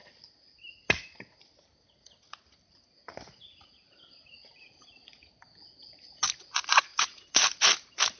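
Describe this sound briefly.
Dry fibrous coconut husk crunching and ripping as a coconut is levered against a pointed husking stake and the husk is torn off.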